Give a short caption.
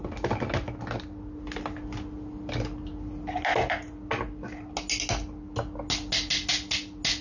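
Stick blender's chopper attachment running, chopping red onions.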